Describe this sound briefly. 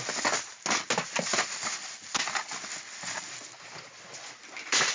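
Rummaging through junk by hand.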